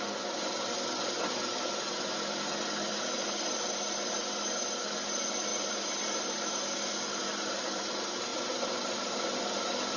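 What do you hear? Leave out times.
Drill press running steadily, spinning a wheel in its chuck while a rusty metal saw-vise part is held and turned against it: a constant motor hum under a continuous rough grinding rub of metal on the wheel.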